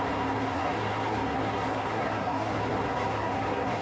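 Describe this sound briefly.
GM TDH-5303 transit bus's two-stroke Detroit Diesel engine running steadily, an even drone with no change in speed.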